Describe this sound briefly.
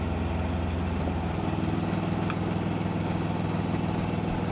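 Drill running steadily as it bores out bolt holes in a truck's steel frame.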